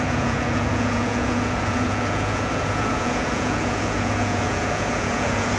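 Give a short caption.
Claas Jaguar 870 forage harvester chopping maize, with the tractor and trailer running alongside.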